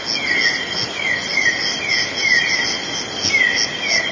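Night insects in tropical forest before dawn. A cricket-like chirping pulses about three or four times a second against a steady high-pitched insect drone. A second caller gives short falling chirps in twos and threes.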